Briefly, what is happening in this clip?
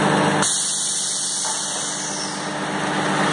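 Thermocol plate thermoforming machine running through its forming cycle.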